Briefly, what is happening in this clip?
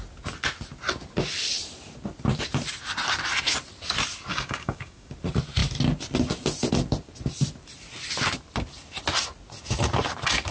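A sheet of paper being folded and creased by hand against a tabletop.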